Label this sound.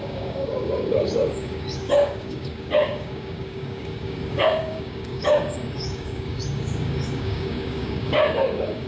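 dog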